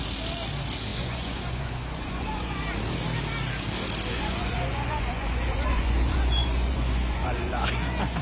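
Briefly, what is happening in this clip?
Vehicles driving through a flooded road, engines and churning water under a steady din, with a crowd talking in the background.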